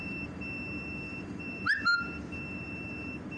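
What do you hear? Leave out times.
Water chiller of a jewelry laser welding machine running with a steady hum, its alarm buzzer sounding one continuous high-pitched tone while the unit shows an error code.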